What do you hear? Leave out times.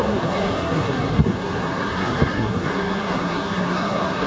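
Old army vehicles, an ambulance truck and jeeps, driving past one after another, their engines giving a continuous hum.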